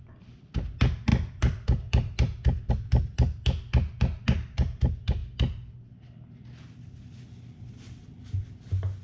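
Meat mallet pounding a chicken breast flat through plastic wrap on a cutting board: a quick, even run of about four knocks a second that stops about five and a half seconds in, then a couple of softer knocks near the end.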